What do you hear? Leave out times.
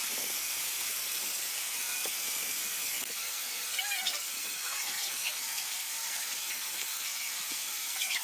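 Horizontal band sawmill running, its band blade cutting lengthwise through a large hardwood log: a steady machine noise.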